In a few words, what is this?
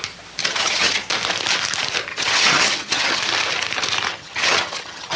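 paper wrapping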